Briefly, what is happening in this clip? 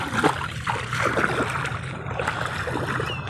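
Shallow muddy water sloshing and splashing in irregular bursts as people wade barefoot through it and grope for fish by hand.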